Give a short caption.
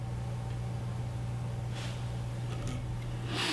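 A steady low hum in a small room. Under it come faint clicks and rustles of hands handling fly-tying tools at the vise.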